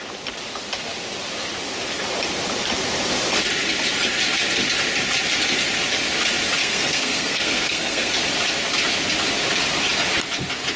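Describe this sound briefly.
Model railway trains running on the layout.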